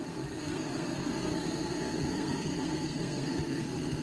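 Hand-held propane torch burning steadily, its flame giving a constant low rushing noise.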